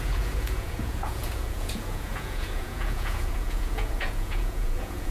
inside cologne's most famous art book store in the morning time
soundmap nrw - social ambiences and topographic field recordings